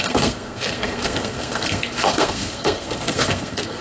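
Cardboard boxes being handled and shifted, with rustling and a few sharp knocks: one about half a second in, a pair a little after two seconds, and another just before three seconds.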